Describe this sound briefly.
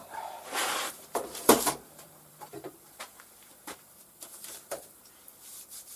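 Wooden workpieces being handled on a workbench.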